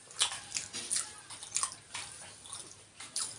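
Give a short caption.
Two people chewing samosas and kachori with chutney: an irregular, continuous string of small clicks and smacks from their mouths.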